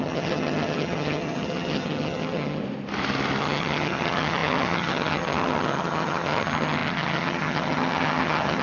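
Helicopter flying close by, its turbine engine and rotor blades making a steady noise; the sound drops briefly about two and a half seconds in, then picks up again.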